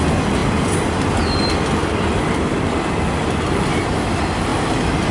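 Autorack freight cars of a freight train rolling past at close range: a steady, continuous noise of wheels running on the rails.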